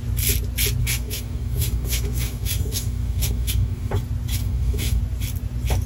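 Stainless open-comb safety razor scraping through lathered stubble on the neck in short, quick strokes, about three a second, faint and scratchy.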